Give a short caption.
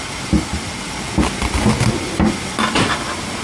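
Seed-bead beadwork being handled.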